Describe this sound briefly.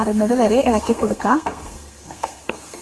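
A spatula stirring and scraping chopped onions and green chillies frying in oil in a nonstick kadai.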